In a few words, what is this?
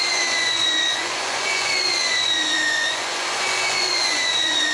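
electric drill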